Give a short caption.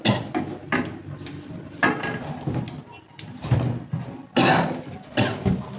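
Aluminium tripod being extended by hand: a scattered series of short, sharp knocks and clicks from its legs and leg locks.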